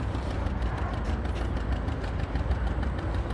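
A steady low rumble with a faint hum, like a motor running, unchanging throughout.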